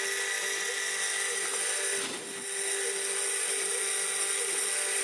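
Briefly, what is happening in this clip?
CNC mill spindle running with a steady high whine as a small end mill cuts copper from a PCB blank, with the axis motors' whine rising and falling in pitch as the table moves.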